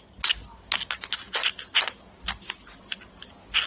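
Hong Kong double-deck tram running along the track, giving an irregular run of sharp clacks and rattles, about fifteen in four seconds, over a faint low rumble.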